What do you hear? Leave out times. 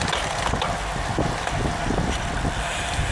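Steady rush of wind and road noise picked up by a camera mounted on a road bike riding in a group, broken by irregular sharp clicks and knocks as the bike runs over the road surface.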